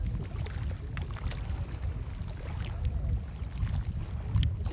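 Water splashing and lapping around a wooden canoe as a fishing net is lifted and handled, with scattered wooden knocks from poles and the hull, over a low steady rumble.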